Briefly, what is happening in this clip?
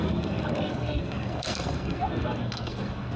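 Ball hockey in play: scattered sharp clacks of sticks hitting the ball and the ball striking the court and boards, over voices of players and spectators calling out.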